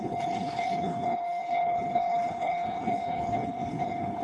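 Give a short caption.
Japanese level-crossing warning alarm ringing continuously at one steady pitch, with a Kintetsu train running slowly toward the crossing underneath it.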